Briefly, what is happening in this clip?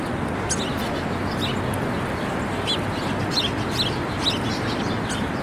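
Small birds chirping in short, high calls scattered over a steady background hiss.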